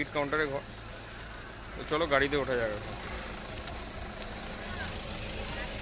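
A steady low engine rumble, with voices talking over it near the start and again around one and a half to two and a half seconds in.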